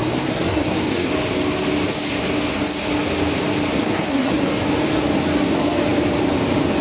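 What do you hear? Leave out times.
MTR M-Train subway car running through a tunnel, heard from inside the passenger car.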